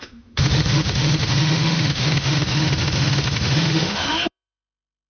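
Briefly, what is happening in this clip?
Heavy-duty pneumatic impact wrench running on a trailer wheel's lug nut to loosen it for wheel removal.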